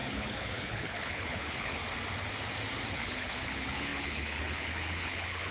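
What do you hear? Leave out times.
Steady street traffic noise: cars and buses passing on a snowy road, their tyres washing through the slush, with a faint low engine hum.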